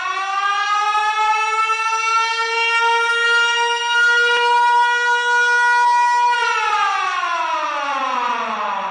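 Warning siren wailing during a flood release: its pitch rises, holds one steady note for several seconds, then falls away and starts to climb again at the end.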